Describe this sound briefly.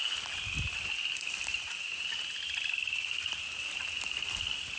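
Chorus of wood frogs calling, a steady chuckling that swells and fades in waves, with a few footsteps and knocks in the leaf litter.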